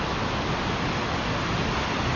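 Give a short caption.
Mountain creek rushing over rocks.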